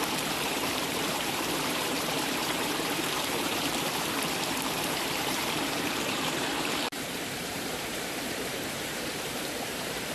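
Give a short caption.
Running water of a stream flowing steadily, with no other events.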